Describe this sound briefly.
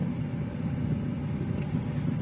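Steady low rumble of a car heard from inside the cabin while it drives, with a few faint ticks.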